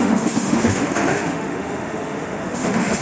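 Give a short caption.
Automatic corrugated box partition assembly machine running.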